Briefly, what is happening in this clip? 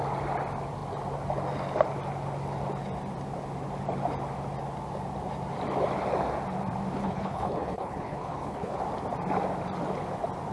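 Shallow seawater lapping and swishing at the shoreline, with short louder surges of splashing now and then. A low steady hum runs underneath.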